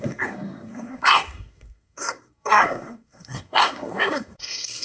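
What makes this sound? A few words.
puppy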